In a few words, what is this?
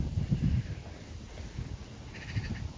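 outdoor ambience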